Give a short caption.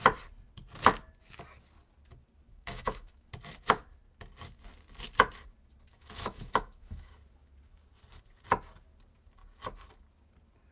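Kitchen knife dicing an onion on a wooden cutting board.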